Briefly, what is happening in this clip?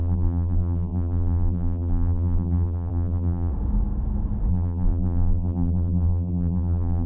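A car driving on a city road.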